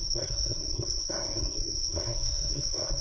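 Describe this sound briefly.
Steady, high-pitched drone of rainforest insects, one unbroken tone with a fainter higher one above it, over a low rumble and a few soft knocks.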